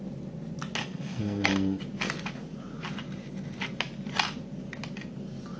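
Clicks and crackles of a thin clear plastic blister tray being handled as small black plastic model parts are pulled out of it, about ten sharp, irregular clicks.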